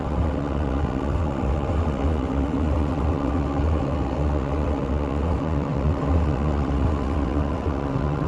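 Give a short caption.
Irish Rail 29000 class diesel multiple unit running past at low speed.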